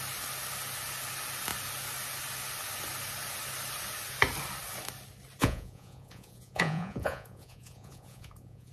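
A thin crepe sizzling steadily in a hot frying pan. The sizzle dies away about five seconds in as the crepe is taken out, with a few sharp knocks in the following seconds.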